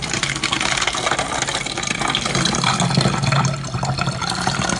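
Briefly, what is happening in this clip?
Water poured from a plastic container through a funnel into a plastic water bottle, filling it.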